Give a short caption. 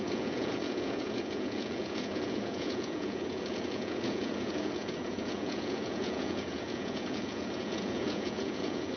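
Stephan UMSK 24 vertical cutter-mixer running steadily at speed, its blade chopping and mixing surimi paste into fish-ball dough.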